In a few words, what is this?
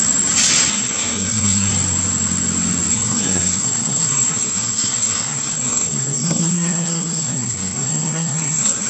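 traffic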